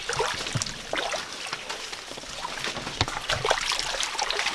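Shallow forest stream trickling, with rustling, snapping and scuffing in the undergrowth as people clamber over a fallen log beside the water.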